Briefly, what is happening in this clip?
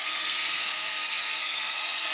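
Cordless drill boring a hole through a tree limb for cable hardware, running at a steady pitch.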